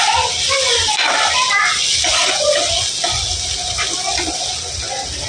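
Onions, tomatoes and dried red chillies sizzling in oil in a non-stick kadhai while a steel ladle stirs and scrapes them around the pan, with a few sharp knocks of the ladle against the pan, the loudest about a second in.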